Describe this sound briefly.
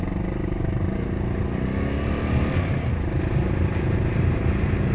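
Suzuki DR200's single-cylinder four-stroke engine running as the motorbike rides a rough dirt track, its pitch rising and falling with the throttle.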